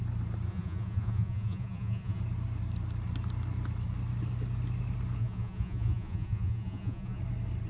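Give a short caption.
Off-road Jeep engines running at low revs while crawling a rocky trail, a steady low drone with a few light clicks and knocks over it.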